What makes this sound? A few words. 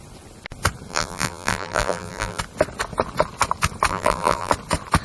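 mortar and pestle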